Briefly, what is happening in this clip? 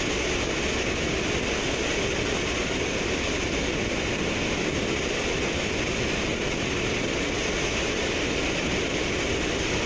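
Helicopter in flight, heard through a camera mounted on its outside: a steady, loud drone of rotor and engine mixed with rushing air, unchanging throughout.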